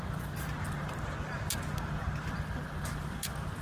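A handgun on the shooting table going off twice with short, sharp cracks, the first about one and a half seconds in and the second near three and a half seconds. They are far too quiet for live fire, which fits a training pistol being fired in time with the shooter's trigger pulls.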